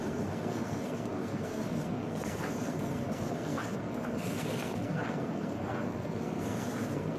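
Clear plastic food bag crinkling in short rustles, about 1.5, 3.5 and 6.5 seconds in, as it is handled to unwrap food, over a steady background hiss.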